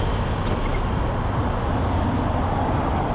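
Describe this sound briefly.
Riding a motorbike in traffic: steady wind and road rush with the bike's engine running underneath.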